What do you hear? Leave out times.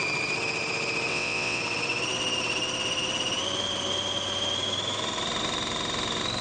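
Pfaff 230 sewing machine run by its new motor drive, speeding up smoothly from slow stitching to its top speed of about 1800 stitches a minute. A whine rises steadily in pitch throughout, and the running grows louder as it speeds up.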